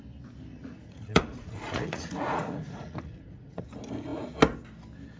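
Stone dental casts being handled and set on an articulator: three sharp knocks of stone against the articulator's hard parts, with a rubbing scrape between them.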